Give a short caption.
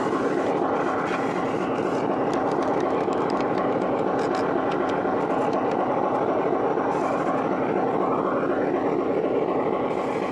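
Steady, loud rolling rumble and rattle of a large-scale garden model train running on its track, heard from a camera car riding close behind the caboose.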